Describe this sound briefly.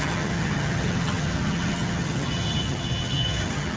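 An engine running at a steady speed, an even low hum.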